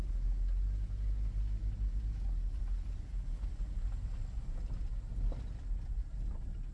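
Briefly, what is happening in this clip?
Vehicle engine and tyres rolling slowly over a rough alley, heard inside the cab as a steady low rumble.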